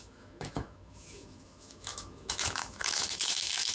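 Plastic wrapper of a trading-card pack being torn open and crinkled by hand, starting about two and a half seconds in after a few faint handling clicks.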